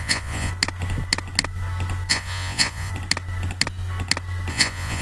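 Computer mouse clicking at a steady pace, about two sharp clicks a second, selecting faces one by one, over a low steady hum.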